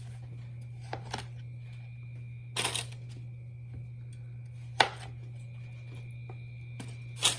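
Chef's knife cutting through softened kabocha squash wedges on a parchment-lined metal sheet pan: four separate knocks and scrapes, the sharpest about halfway through, over a steady low hum.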